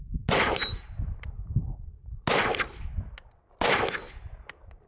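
Three shots from a 9mm CZ Scorpion Evo 3 S1 pistol fitted with a Q Cherry Bomb muzzle device, spaced one to two seconds apart, each with a short echo. Shots are followed by a brief high metallic ring from the small steel gong target being hit.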